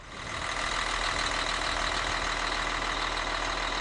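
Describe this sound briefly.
Big Brute self-propelled crop sprayer running steadily as it is driven out, its engine loud throughout.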